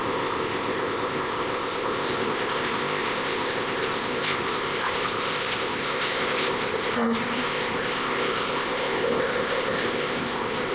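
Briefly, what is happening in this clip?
Honeybee colony in an opened hive, buzzing with a steady hum; the colony is strong, with bees crowded thickly over the frames.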